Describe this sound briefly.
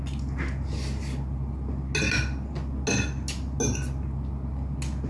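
Metal fork and spoon clinking and scraping against a ceramic plate and dish while someone eats noodles and rice. The sharp clinks come in a few clusters.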